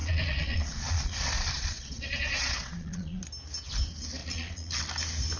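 Livestock bleating, the clearest bleat right at the start.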